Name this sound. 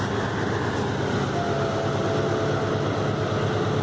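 diesel locomotive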